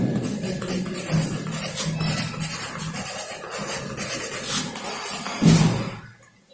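Graphite pencil writing on sketchbook paper: faint, quick scratchy strokes of hand lettering. A hand brushing across the paper makes a soft rustle at the start and again near the end.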